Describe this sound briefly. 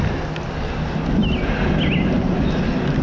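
Wind buffeting a GoPro's microphone while riding a Specialized Diverge gravel bike over wet pavement, with a steady low rumble from the tyres.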